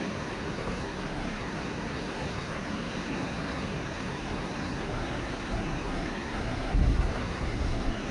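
Steady rushing roar of Brooks Falls and the whitewater rapids below it, with a few low rumbles swelling up about six and a half seconds in and again near the end.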